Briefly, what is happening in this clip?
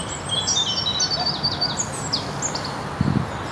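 Several small songbirds singing and calling, with quick high chirps and trills one after another over a steady outdoor hiss.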